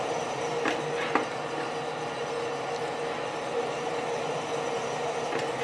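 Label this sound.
coffee roaster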